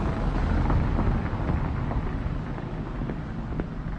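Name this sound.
vehicle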